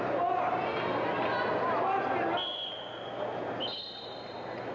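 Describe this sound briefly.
Spectators in gymnasium stands talking and calling out, many overlapping voices with no single clear speaker.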